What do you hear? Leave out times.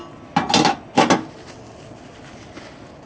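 Metal clanks and scrapes of a charcoal pizza oven's steel door being fitted over the oven mouth and shut.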